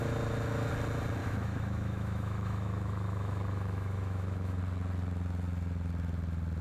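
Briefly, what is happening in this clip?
Kawasaki Vulcan S 650 parallel-twin engine running under way as the motorcycle is ridden.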